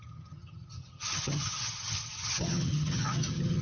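Plastic bag rustling and crinkling as hands reach in and pull out aerosol spray-paint cans, with a couple of light knocks. A low rumble sits underneath from about halfway.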